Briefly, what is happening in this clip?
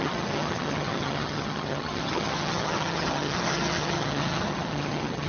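Ocean surf.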